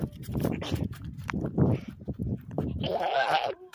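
Wind rumbling on a phone microphone, with handling knocks as the phone is carried. Near the end comes a short, bleat-like call.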